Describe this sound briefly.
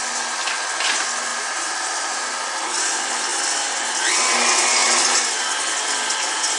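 Electric stand mixer running steadily, its beater stirring dry rolled oats, coconut flakes, pumpkin seeds, pecans and cacao nibs in a stainless steel bowl.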